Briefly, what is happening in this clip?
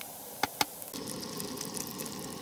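A santoku knife chopping onion and garlic on a plastic cutting board, in quick runs of sharp strokes.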